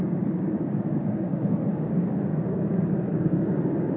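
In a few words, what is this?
space heater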